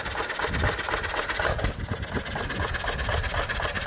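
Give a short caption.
1925 John Deere Type E hit-and-miss stationary gas engine starting and running.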